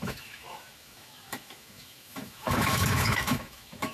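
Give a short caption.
1956 Johnson CD-13 5.5 hp two-cylinder two-stroke outboard being pull-started.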